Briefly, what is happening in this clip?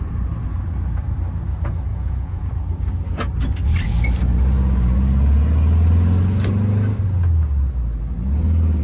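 Classic Volkswagen Transporter bus's air-cooled flat-four engine running on the move, heard from inside the cab; its pitch climbs as it pulls through the gears and drops back between shifts.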